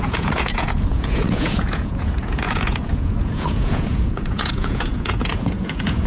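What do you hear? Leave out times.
Irregular clicks, rattles and scrapes.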